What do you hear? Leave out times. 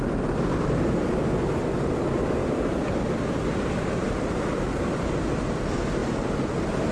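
Loud rushing airflow at the open door of a jump plane in flight, buffeting the microphone.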